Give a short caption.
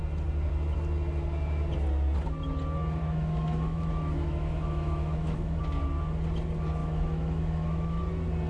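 Caterpillar 279D compact track loader's diesel engine running steadily, heard from inside the cab.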